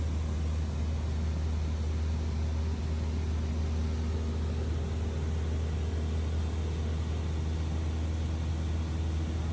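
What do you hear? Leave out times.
Cessna 172SP's four-cylinder Lycoming IO-360 engine and propeller droning steadily, heard from inside the cabin in flight.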